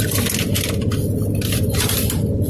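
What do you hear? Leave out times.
Paper sandwich wrapper and paper bag crinkling and rustling in irregular bursts as they are handled, over a steady low hum.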